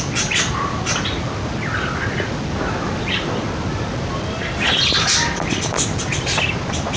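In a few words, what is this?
budgie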